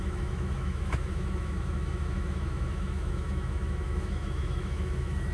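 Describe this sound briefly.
Aircraft deicing truck's engine and fluid pump running steadily, heard from inside the cab while the boom nozzle sprays. There is a deep drone with thin steady whines above it that shift in pitch a couple of times.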